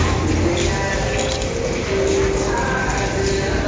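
Retail store ambience: a steady low hum with faint voices in the background and several light clicks and clinks scattered through it.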